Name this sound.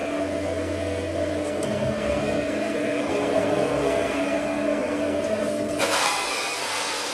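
wood lathe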